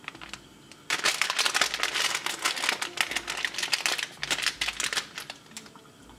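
Chocolate drink powder pouch from a military ration being torn open by hand: packaging crinkling and tearing that starts about half a second in, goes on for about four seconds, then thins to a few last crinkles.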